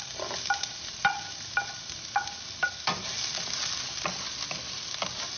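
Chopped onions hitting hot olive oil in a nonstick frying pan and sizzling. In the first three seconds a utensil scraping the onions off a china plate gives about six ringing clinks. After that the sizzle grows stronger as the onions are stirred with a wooden spatula, with light ticks.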